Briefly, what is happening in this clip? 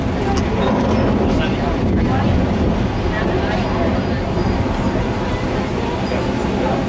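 Durango and Silverton narrow-gauge passenger train rolling along the track, heard from an open coach window: a steady rumble of the cars with scattered wheel clicks as it rounds a curve.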